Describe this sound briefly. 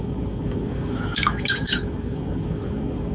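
Small watercolor-painting sounds from a brush and painting tools.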